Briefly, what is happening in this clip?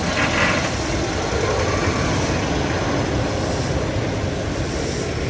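Chance Rides Hyper GT-X steel roller coaster train running along its track: a steady rushing rumble.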